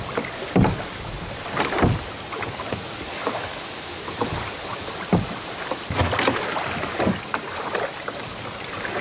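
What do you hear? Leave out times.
Scattered knocks and clunks of the seat and gear being handled on a plastic fishing kayak.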